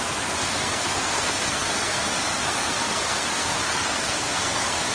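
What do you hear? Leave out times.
A small mountain stream rushing and splashing steadily over rocks in a constant, even roar of water.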